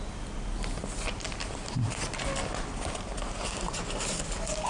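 Paper envelope being torn and opened by hand: a run of crinkling, rustling and tearing clicks, with one dull thump about one and a half seconds in.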